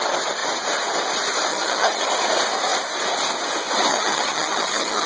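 Plastic sled sliding over wet, slushy snow as it is pulled along on a rope: a steady scraping hiss.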